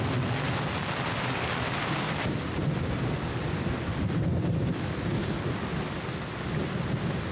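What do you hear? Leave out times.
Heavy rain falling on a tent's fabric and clear vinyl windows, heard from inside.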